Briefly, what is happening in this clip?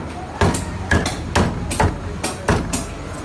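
Meat cleaver chopping a cooked chicken piece on a thick wooden chopping block.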